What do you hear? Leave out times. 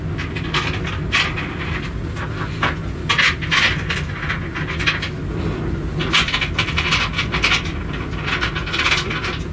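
Fast-forwarded workshop handling sounds: rapid, irregular clicks and clatters of small metal parts and tools being handled while a drill press table is taken apart.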